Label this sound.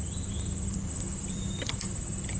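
insects, rifle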